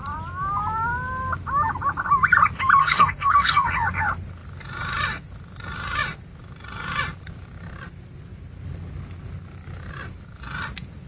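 Decoy green pigeon (punai) whistling to call wild green pigeons into the trap tree: two rising whistled glides, then a fast warbling phrase about one and a half seconds in, then three shorter calls about a second apart that grow fainter.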